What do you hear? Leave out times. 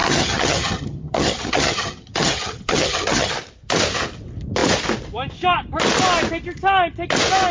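AR-15-style carbines firing single shots, many of them with short, uneven gaps, sometimes from two shooters at once.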